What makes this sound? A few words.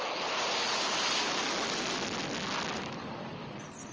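jet engine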